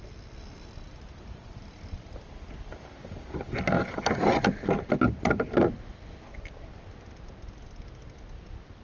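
Spinning reel being cranked while a bull redfish pulls hard on the line, with faint fast clicking. About three and a half seconds in comes a loud two-second flurry of sharp knocks.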